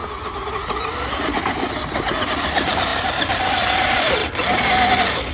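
Electric motor and gearbox of a Tamiya King Hauler RC truck whining as it drives over rough ground. The pitch rises and falls with the throttle, with two short pauses near the end.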